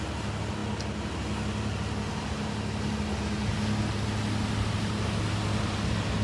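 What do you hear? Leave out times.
Boat engines running steadily with a low hum.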